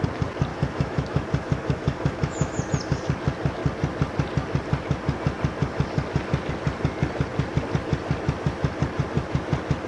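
Narrowboat's traditional Petter McLaren B2 diesel engine running under way at a slow, steady, even beat of low thumps.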